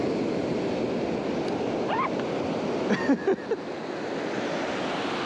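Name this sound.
ocean surf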